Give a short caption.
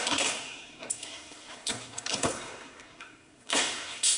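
Galvanized sheet-steel damper frame being closed and fixed by hand: irregular metal clanks, clicks and rattles, each ringing briefly, as the frame parts are pressed together, clamped with locking pliers and clinched at the corner.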